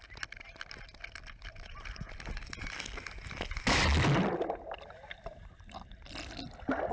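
Feet running and splashing through shallow lake water, then a loud splash about three and a half seconds in as the camera plunges under the surface. After that the water sounds muffled and gurgling, heard from underwater, with another loud splash near the end.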